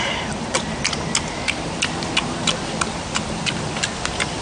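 Wet mouth smacks and clicks of someone chewing fish, a few sharp irregular clicks a second.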